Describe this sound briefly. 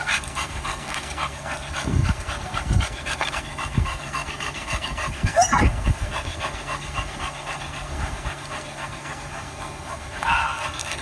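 A dog panting in quick, even breaths.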